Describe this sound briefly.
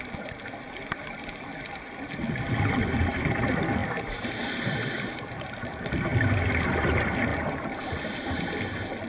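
Scuba regulator breathing heard underwater.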